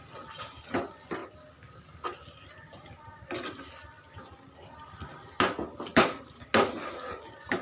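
A spoon scraping and knocking against a pan while stirring thick pav bhaji. It comes as irregular short clicks and scrapes, loudest a little past the middle.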